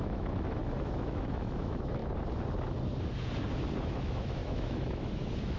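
Heavy wind buffeting the microphone on a fast-moving boat, over the steady low hum of the boat's engine and the rush of water. The engine hum grows stronger about halfway through.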